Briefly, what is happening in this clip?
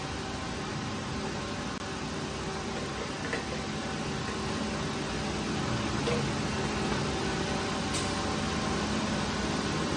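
Steady mechanical drone of bakery machinery.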